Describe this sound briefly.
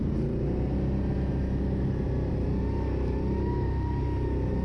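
Can-Am Renegade 800 ATV's V-twin engine running steadily under throttle.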